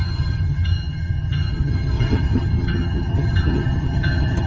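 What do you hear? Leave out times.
Canadian National diesel freight locomotive sounding its air horn at length as it approaches, a steady chord of several notes over a low engine rumble.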